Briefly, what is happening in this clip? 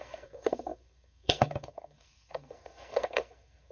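Hands handling a plastic toy truck: scattered clicks, scrapes and knocks.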